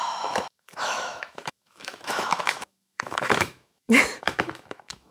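Crinkling and rustling of a plastic candy pouch being opened and handled, in about five short bursts.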